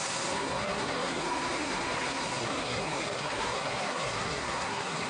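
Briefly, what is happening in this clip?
Scania truck driving on the road: steady engine and road noise.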